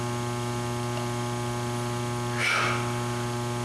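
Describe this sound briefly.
Steady electrical mains hum.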